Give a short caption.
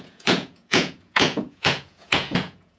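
Hammer striking a wooden block against a new frame, driving it into a wooden boat's hull.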